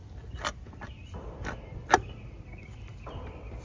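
A few sharp metallic clicks and clinks as a serpentine belt tensioner pulley is worked off its mount on the engine front, the loudest about two seconds in, with brief rustles between them.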